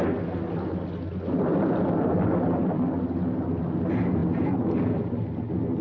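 Rolling thunder: a long, low rumble that breaks in suddenly and swells about one and a half seconds in.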